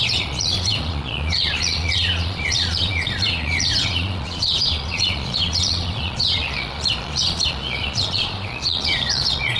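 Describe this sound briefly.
Small birds chirping continuously.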